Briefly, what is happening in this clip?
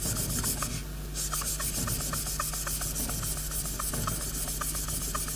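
Flat back of a steel chisel rubbed back and forth on wet 1500-grit abrasive paper over glass, a steady run of quick scraping strokes with two short breaks. It is the polishing stage, taking the abrasive's scratch marks out of the chisel's face.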